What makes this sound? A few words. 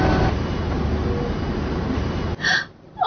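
woman's voice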